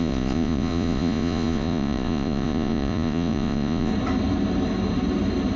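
Steady hum and rumble inside the driver's cab of an NS Sprinter electric train, with a couple of faint clicks.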